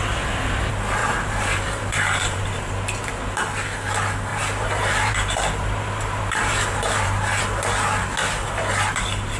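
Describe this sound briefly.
Metal spoon clinking and scraping against a steel pot while custard mix is stirred into heating milk.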